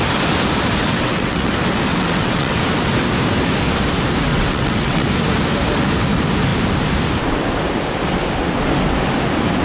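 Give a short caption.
Sea waves breaking and washing against a rocky shore: a loud, continuous rush that swells with each breaking wave.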